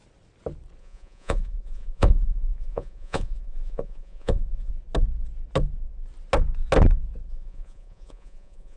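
Firewood being chopped or split: about a dozen sharp, irregularly spaced strikes into wood, the hardest one near the end.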